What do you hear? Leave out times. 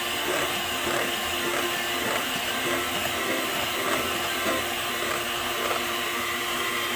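Electric hand mixer running steadily, its beaters whirring through a thick creamy batter in a stainless steel bowl, with a few short knocks as the beaters touch the bowl.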